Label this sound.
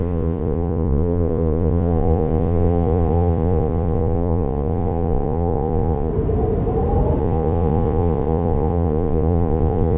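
drone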